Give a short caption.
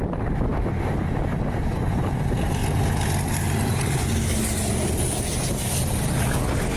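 Class 97/3 diesel locomotive, a rebuilt Class 37 with an English Electric V12 engine, passing close with a railhead treatment train of tank wagons.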